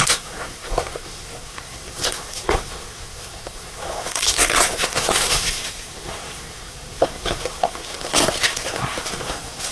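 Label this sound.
card pack wrapper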